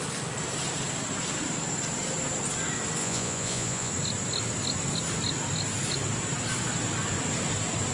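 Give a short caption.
Insects giving a steady high-pitched drone.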